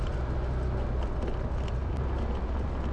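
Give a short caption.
Motorcycle engine running steadily while riding, with a loud rush of wind over the microphone.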